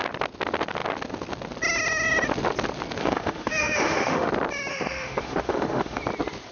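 Bicycle ride heard through a handlebar-mounted camera and played at four times speed: constant wind buffeting and rattling, broken by three short, squeaky, high-pitched wavering calls about one and a half, three and four and a half seconds in.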